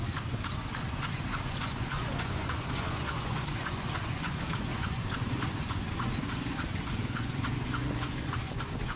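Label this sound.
horse hooves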